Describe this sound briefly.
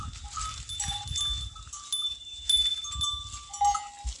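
Goats browsing on leafy cut branches, with leaves and twigs rustling, snapping and clicking as they pull and chew. Low rumbles come in at times, and steady high-pitched chirring runs on and off in the background.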